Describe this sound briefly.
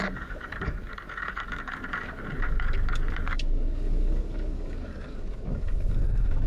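Leafy branches of a fallen tree rustling and scraping against a slowly moving car.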